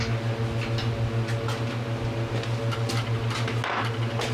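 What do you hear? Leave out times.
Scattered metal clinks and knocks from hand tools and parts as the carburetor and intake are taken off an ATV engine.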